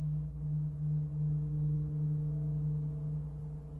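Large bronze gong kept sounding by soft felt mallets: a deep steady hum that gently swells and ebbs, with fainter higher ringing tones above it and no distinct strikes.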